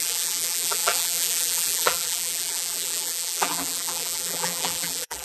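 Pieces of steak sizzling in a little olive oil in a hot nonstick pan, a steady frying hiss, with a few light knocks of dishes and utensils.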